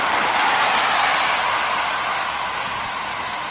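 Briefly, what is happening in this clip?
A bunch of road racing bicycles sweeping past, a steady rush of tyres and freewheels that fades as the riders pull away.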